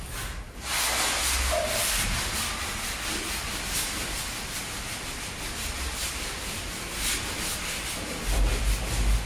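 Whiteboard eraser rubbing across a whiteboard in repeated wiping strokes, starting about half a second in.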